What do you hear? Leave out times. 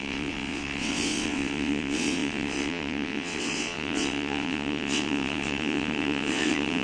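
Long freight train of open coal wagons rolling past.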